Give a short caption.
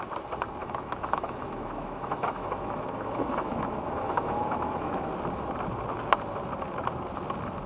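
Car interior on the move on a wet road: a steady hiss of tyres through water with frequent small taps of raindrops on the windscreen.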